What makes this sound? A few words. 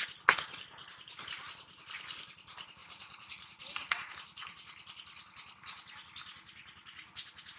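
fish splashing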